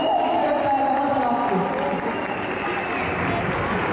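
An announcer's voice echoing through a large hall's loudspeakers, giving way about halfway through to audience applause.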